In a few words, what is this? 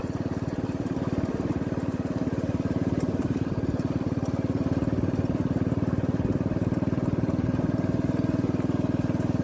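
motorcycle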